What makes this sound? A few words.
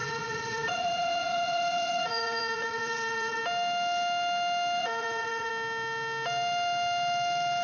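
crossing alarm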